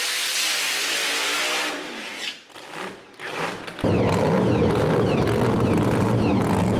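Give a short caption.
Supercharged Pro Mod drag car engine.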